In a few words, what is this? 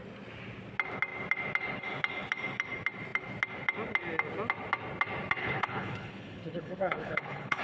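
hammer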